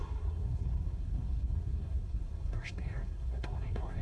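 A hunter whispering a few words near the start and again about three seconds in, over a steady low rumble.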